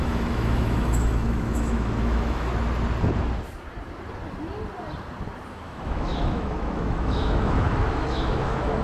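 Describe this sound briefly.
Outdoor ambience.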